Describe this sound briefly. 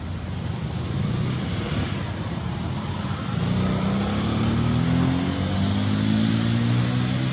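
Steady road traffic noise.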